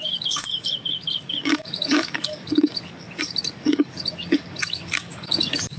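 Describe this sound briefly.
After a quiet start, small birds chirp repeatedly over a steady high insect drone. Scattered sharp clicks and crunches run through it as grilled fish is bitten off a skewer.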